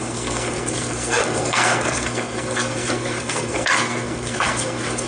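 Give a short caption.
Wooden spoon stirring a roux, thickened with added flour, in a stainless steel stockpot, knocking and scraping against the pot at irregular moments. A steady low hum runs underneath.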